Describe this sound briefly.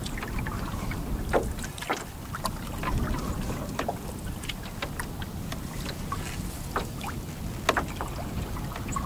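Canoe paddle strokes in calm water.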